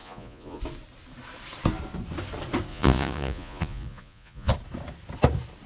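A cupboard door opening, then knocks, clicks and rustling as gloved hands reach in among the pipes and hoses inside; a sharp knock about four and a half seconds in is the loudest.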